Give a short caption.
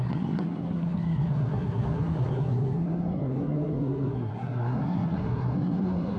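The Walter RDUL truck's engine running under load as the truck is driven.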